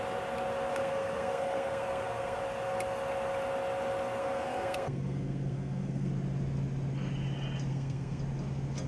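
Steady machinery hum with a few faint metallic clicks as a bullet piercing valve is handled and tightened on a refrigerant line. About four and a half seconds in, the hum abruptly changes to a lower one.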